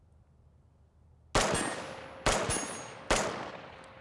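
Three rifle shots from a Smith & Wesson Performance Center AR-15, fired off-hand about a second apart, each followed by a long echo that dies away across the open range.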